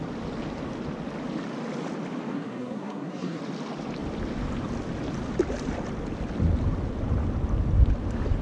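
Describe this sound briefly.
Fast river current rushing and swirling around a moving canoe.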